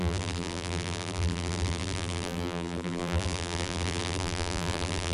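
Sustained rapid machine-gun fire: a long, unbroken stream of closely spaced shots at a steady level.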